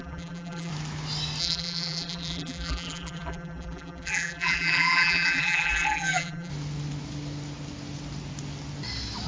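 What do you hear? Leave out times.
Steady rain falling on the ground and leaves.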